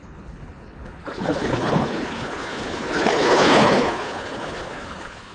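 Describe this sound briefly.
A small wave washing up the sand at the water's edge.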